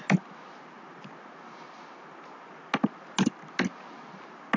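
Separate keystrokes on a computer keyboard, sharp clicks at an uneven pace: one near the start, a cluster of four about three seconds in and two near the end, over a faint steady hiss.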